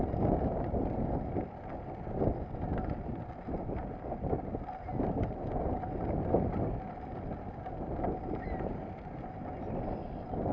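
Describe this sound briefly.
Wind buffeting the microphone of a moving road bike, mixed with the rough rumble of its tyres rolling over a gravel path.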